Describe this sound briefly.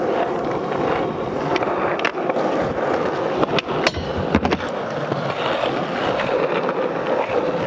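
Skateboard wheels rolling over rough, worn concrete with a steady gritty noise, broken again and again by sharp pops, clacks and slaps of tricks and landings. The sound changes abruptly several times as one clip cuts to the next.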